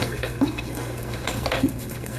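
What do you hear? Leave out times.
Wipes being pulled out through the slotted lid of a plastic wipes canister.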